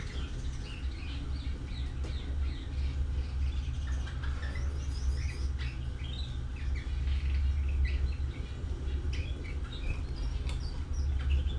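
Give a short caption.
Many small birds chirping and twittering in quick, overlapping calls over a steady low hum.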